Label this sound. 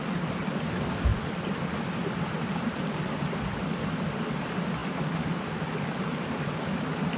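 rain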